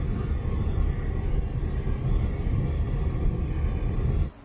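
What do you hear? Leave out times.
Loud, low wind rumble on the microphone with road noise from a moving car.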